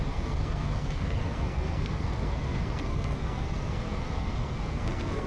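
Wind buffeting the microphone, a steady low rush that holds level throughout, with a few faint light ticks over it.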